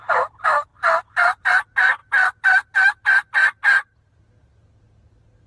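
Turkey call blown by mouth with the hands cupped over it: a series of about twelve evenly spaced yelps imitating a hen turkey, roughly three a second, growing louder, ending about three and a half seconds in.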